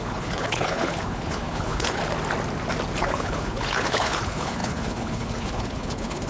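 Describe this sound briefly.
Twin outboard motors running at low speed.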